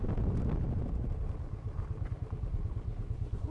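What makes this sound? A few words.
motorcycle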